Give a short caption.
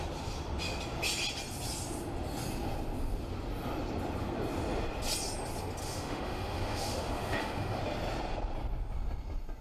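Double-stack intermodal freight train's well cars rolling past at close range: a steady, loud rumble of steel wheels on rail, broken by occasional sharp clicks and brief higher screeches from the wheels.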